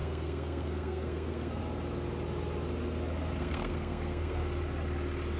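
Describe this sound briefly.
Diesel tractor engine running loud and steady.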